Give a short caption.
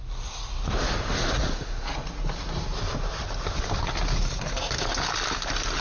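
Camouflage clothing fabric rubbing and shifting against a body-worn camera and its microphone.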